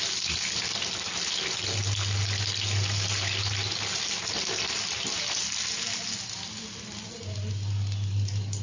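Breaded potato-coated chicken drumstick deep-frying in hot oil: a dense crackling sizzle that dies down over the last few seconds as the drumstick is lifted out on a slotted spoon.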